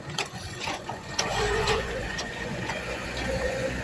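Marching squad stamping in step, feet landing together about twice a second, with faint voices behind.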